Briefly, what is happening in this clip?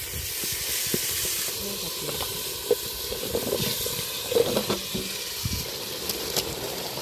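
Onions and paste sizzling in hot oil in an aluminium pot, with a metal spatula stirring and scraping against the pot in sharp clicks.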